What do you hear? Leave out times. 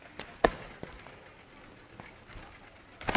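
Knocks and clatter of a plastic food tub being handled close to the microphone: a few single knocks.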